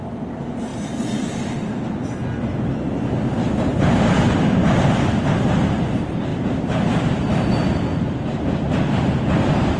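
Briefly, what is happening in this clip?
New Jersey Transit commuter train with an ALP-46 electric locomotive crossing a steel rail bridge.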